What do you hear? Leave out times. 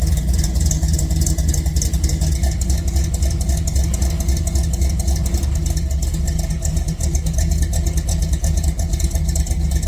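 1967 Chevrolet C10 pickup's engine running at a steady idle.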